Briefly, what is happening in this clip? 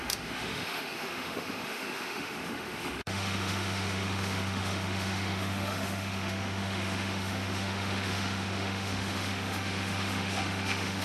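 Diesel engines of heavy long-reach hydraulic excavators running under load, with a continuous rumble and noise.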